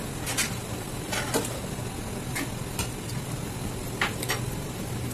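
Sparse, soft clicks and ticks of eating by hand: fingers gathering pulao and paneer curry on a steel plate, with mouth sounds of chewing, over a low steady hum.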